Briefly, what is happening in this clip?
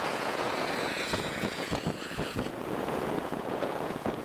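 Steady rush of wind on the microphone with road noise while following a downhill skateboarder at speed.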